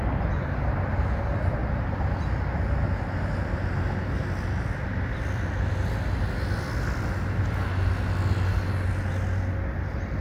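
Steady road traffic noise, a constant low rumble with no breaks.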